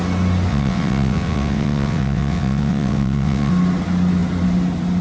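Class 158 diesel multiple unit pulling away under power, its underfloor diesel engines giving a steady low drone whose pitch holds level.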